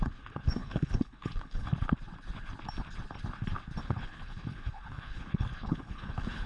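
A Gordon Setter galloping on wet sand, heard from a camera on its collar: its paws land in a quick, uneven run of thuds, several a second.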